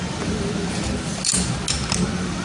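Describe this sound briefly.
Scattered sharp metallic clicks and clinks, about a dozen at irregular intervals, of a steel hex key turning screws on a Monarch 10EE lathe apron, over a faint low hum.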